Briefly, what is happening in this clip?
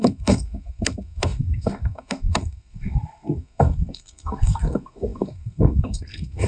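Irregular clicks, crinkles and knocks of hands rummaging through fishing tackle for a fresh pack of soft-plastic tube baits.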